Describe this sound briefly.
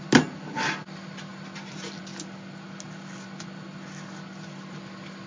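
Steady low hum of room machinery.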